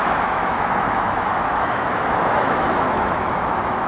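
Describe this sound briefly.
Dual-carriageway traffic going by, lorries and cars, its tyre and engine noise swelling and fading as each vehicle passes.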